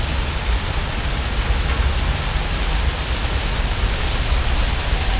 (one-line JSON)
{"title": "Tempelhofer Feld, Berlin, Deutschland - falling leaves", "date": "2012-11-11 14:00:00", "description": "gray autumn day, light breeze in the poplars, some rain drops and leaves are fallig down.\n(SD702, AT BP4025)", "latitude": "52.48", "longitude": "13.40", "altitude": "42", "timezone": "Europe/Berlin"}